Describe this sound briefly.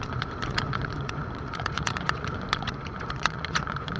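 Motorcycle engine running steadily at cruising speed in the rain, with raindrops ticking on the camera as many sharp, irregular clicks over a constant rushing noise.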